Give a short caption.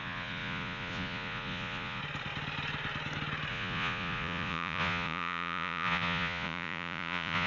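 Off-road dirt bike engine running steadily.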